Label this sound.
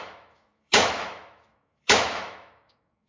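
pistol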